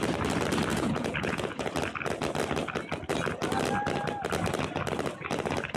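Fireworks display: dense volleys of aerial shell bursts and crackling reports coming many times a second without a break, with a brief steady tone about four seconds in.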